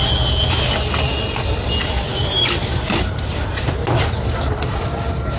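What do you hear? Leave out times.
Plastering trowels scraping wet cement mortar onto a brick wall.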